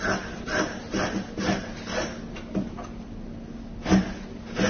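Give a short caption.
Fabric shears snipping through cotton jersey knit.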